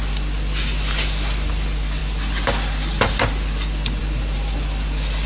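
Light knocks of a white plastic freezer handle being set down on a wooden bench: one click, then two quick clicks about half a second later, over a steady low hum.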